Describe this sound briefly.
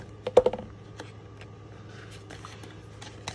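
Paper snips cutting black cardstock.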